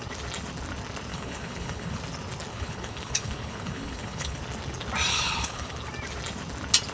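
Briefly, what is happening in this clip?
Stew bubbling in a pan on a camp gas stove. A few sharp clinks of metal camping mugs are set down on the metal table.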